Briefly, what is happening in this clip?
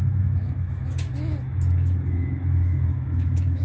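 A steady, loud low mechanical hum, like an engine running, with scattered short clicks over it.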